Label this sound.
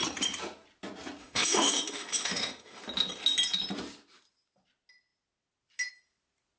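metal rods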